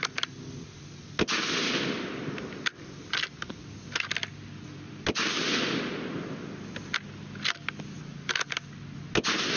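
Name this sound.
rifle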